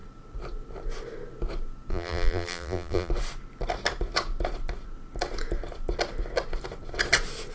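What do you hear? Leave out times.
White pen writing on a sheet of black card: short scratchy strokes of the tip across the paper, coming in irregular bursts.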